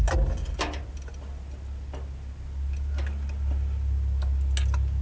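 Light, scattered clicks and taps from wiring and terminals for an electric windshield wiper motor being handled, over a steady low hum.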